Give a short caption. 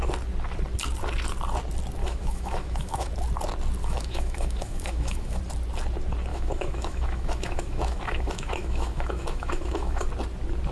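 Close-miked chewing of a mouthful of braised pig's trotter: a steady run of wet, sticky mouth clicks and smacks from chewing the chewy skin and meat.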